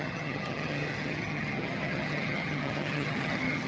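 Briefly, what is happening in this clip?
Double-stack intermodal freight cars rolling past at a grade crossing: the loud, steady noise of steel wheels on rail.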